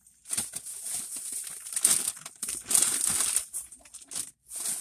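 Plastic bags being handled, crinkling and rustling in irregular bursts, loudest about two and three seconds in.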